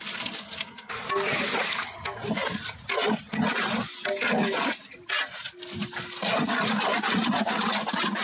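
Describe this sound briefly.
Long metal slotted spoon stirring and scraping wet chopped goat intestines in a large aluminium pot, with wet slopping sounds coming in irregular bursts.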